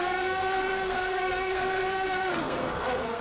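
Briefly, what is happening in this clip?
FPV racing quadcopter's motors and propellers whining, heard from the onboard camera.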